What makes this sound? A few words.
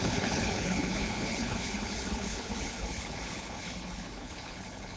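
steam locomotive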